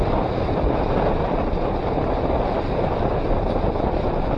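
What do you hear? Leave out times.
Wind buffeting the action camera's microphone on a fast bicycle descent at about 25 mph: a loud, steady rush that never lets up.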